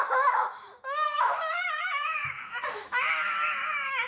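A boy's wordless, high-pitched squealing cries: a short burst, then two long wavering wails, half crying and half laughing with excitement at pulling rare cards.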